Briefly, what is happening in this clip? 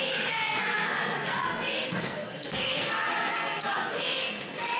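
A basketball being dribbled on a hardwood gym floor during a game, with short bounces among players and spectators calling out and talking, echoing in a large gym.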